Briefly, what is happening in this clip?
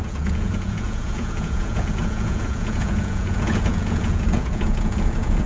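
Car engine running with road noise, heard from inside the cabin while driving.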